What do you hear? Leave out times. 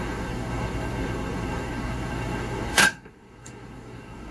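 A single shot from a Seneca Aspen .177 PCP air rifle, on low power, with the pellet striking a plywood target.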